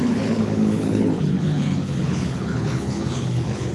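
A motor vehicle's engine running close by, a steady hum that shifts slightly in pitch about one and a half seconds in, over general street noise.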